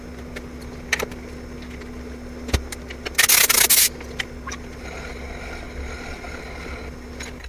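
A short rubbing, scraping noise about three seconds in, lasting well under a second, after a couple of light clicks, over a faint steady hum.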